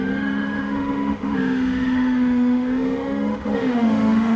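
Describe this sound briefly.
Nissan Champ bakkie's swapped Toyota dual BEAMS engine on individual throttle bodies, revving hard at high rpm with two brief dips in pitch.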